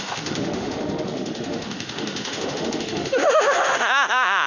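A small motor running with a rapid, even pulsing. A louder wavering pitched sound follows about three seconds in and cuts off suddenly just before the end.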